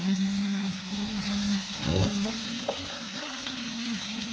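Cornmeal-coated perch fillets sizzling in oil in a frying pan over a campfire, a steady crackling fry, with a low hum underneath.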